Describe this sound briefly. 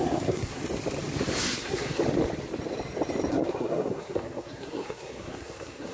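Motor scooter riding along a street: its small engine running, with wind noise on the microphone.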